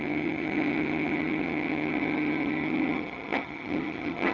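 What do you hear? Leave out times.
A car engine running with a steady hum.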